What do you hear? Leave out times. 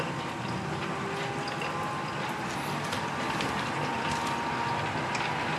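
Honeywell ES800 evaporative air cooler running: a steady fan hum with water from its pump trickling over the cooling pad.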